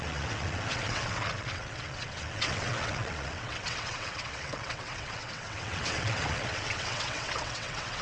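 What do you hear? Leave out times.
Toyota Tacoma driving slowly along a muddy, leaf-strewn dirt trail: a crackling hiss of tyre and trail noise over a low engine rumble.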